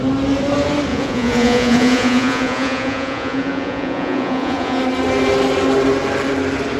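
Several historic Le Mans sports-prototype race cars running past on the circuit, their engines overlapping, with the engine notes shifting in pitch as the cars pass and change gear.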